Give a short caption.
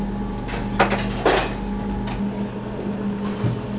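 Food-prep kitchen sounds: a steady low equipment hum.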